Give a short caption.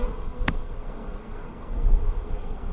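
Honeybees buzzing steadily around an open hive, with a low rumble underneath.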